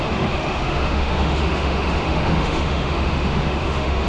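Tram running at speed on its rails, a steady loud rumble of wheels on track heard from inside the car.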